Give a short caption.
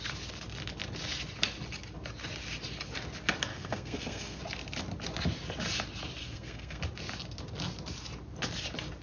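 Sheet of recycled paper being folded and creased by hand: irregular rustling and crinkling, with short crackly strokes as the folds are pressed flat.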